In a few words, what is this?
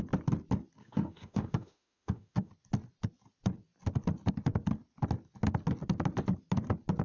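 knocking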